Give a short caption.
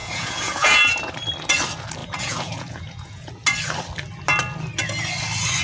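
Metal spatula stirring a thick curry in an aluminium kadai, scraping and clinking against the pan in irregular strokes.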